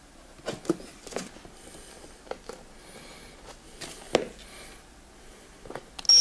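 Scattered light taps and knocks of handling work pieces, then near the end a cordless drill starts suddenly with a high whine, driving a wood screw through the plywood into the batten strip.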